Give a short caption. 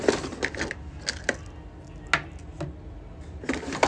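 Safety-keychain pieces being handled.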